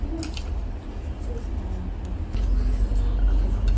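A metal spoon clinking and scraping a few times on a plate of sambhar vada, over a steady low rumble that grows louder about two-thirds of the way through.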